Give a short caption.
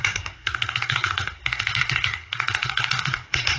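Typing test on a custom 60% mechanical keyboard: KBDFans walnut case with foam dampening, polycarbonate plate and lubed and filmed L&F Alpaca V2 linear switches under HK Gaming keycaps.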